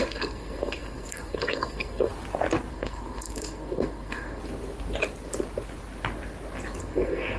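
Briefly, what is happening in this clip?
Close mouth sounds of someone chewing ayilo, an edible clay, eaten as paste and crumbs.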